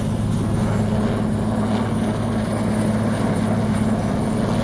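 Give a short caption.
Heavy-lift helicopter hovering with a load hanging on a long line.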